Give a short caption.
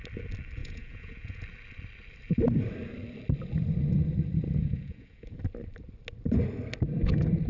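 Muffled water sound heard from underwater: a splash as it goes under.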